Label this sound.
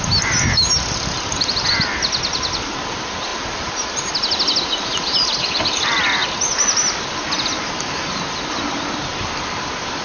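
songbird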